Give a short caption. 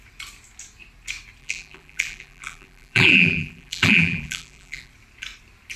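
Close-up eating sounds of a person eating shellfish and shrimp by hand.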